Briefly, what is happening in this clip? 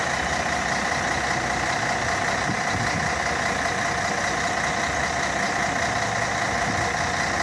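Rear-mounted Scania diesel engine of a vintage coach running steadily at idle.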